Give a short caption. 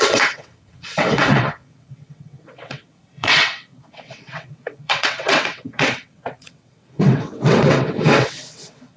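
Hands opening an Upper Deck The Cup hockey card box. Its cardboard packaging rustles and scrapes in short irregular bursts, with knocks as the box and its metal tin are handled and set down.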